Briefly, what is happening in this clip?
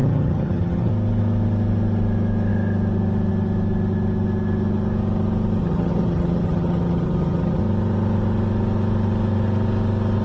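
V8 diesel semi-truck engine running under way, heard from inside the cab.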